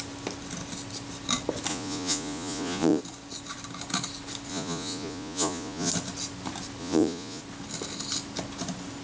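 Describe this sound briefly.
A scalpel blade working under leatherette on a Rolleiflex Automat camera's metal body to lift the covering: a run of small irregular scratches and light metallic ticks.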